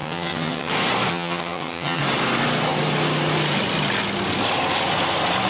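Demolition derby cars' engines running hard as the cars shove into each other: a dense, steady wash of engine and exhaust noise.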